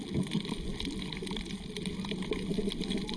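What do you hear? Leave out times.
Muffled underwater water noise from a camera held beneath the surface: a steady low sloshing and gurgling with scattered faint clicks.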